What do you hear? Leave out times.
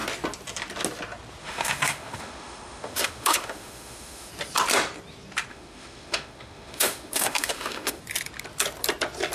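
A run of sharp, irregular plastic clicks and clunks from a Sony portable cassette player being handled and its keys pressed.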